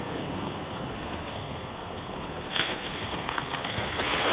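Shallow seawater sloshing around the camera at water level, with a splash about three seconds in. Then the rush of a small breaking wave grows louder near the end, over a steady high hiss.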